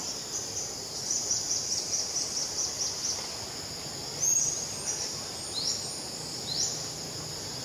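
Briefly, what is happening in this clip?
Steady high-pitched insect chorus, like crickets or cicadas.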